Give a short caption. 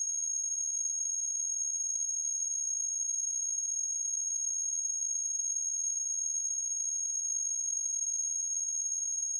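A pure 6513 Hz sine-wave test tone, a single high-pitched steady whistle held at constant level.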